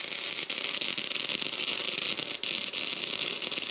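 Arc welder running a continuous weld, a steady crackling hiss, as a washer is welded onto the end of a seized brake caliper pin.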